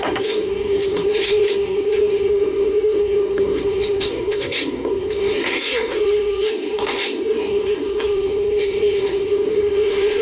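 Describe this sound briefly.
A steady, even hum on one pitch throughout.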